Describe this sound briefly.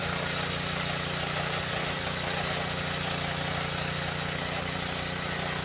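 Oshima XD1 mini tiller's small engine running steadily under load as its tines churn dry soil.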